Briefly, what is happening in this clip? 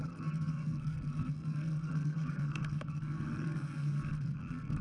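Steady muffled drone of a mountain bike rolling along a dirt singletrack, picked up by a camera mounted on the rider or bike: tyre and wind noise with a constant low hum.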